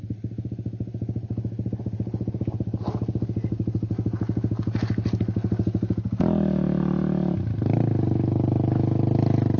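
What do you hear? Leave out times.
Small motorcycle engine running steadily at low revs on a rough, rocky trail, with knocks and rattles from the bike jolting over stones.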